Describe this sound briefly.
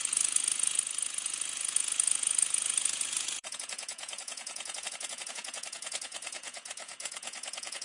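Homemade solenoid engine running: its plunger snapping in and out very rapidly, making a fast mechanical clatter of clicks as the flywheel spins. The speed and loudness change abruptly several times.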